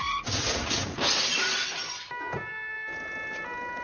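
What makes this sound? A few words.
siren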